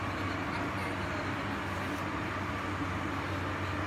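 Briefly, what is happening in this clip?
Steady running noise inside a Hong Kong MTR metro carriage as the train travels: an even rumble and hiss with a low steady hum underneath.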